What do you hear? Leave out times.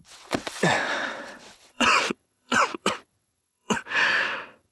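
A young man coughing in a fit, several short coughs one after another, from a cold he can't shake.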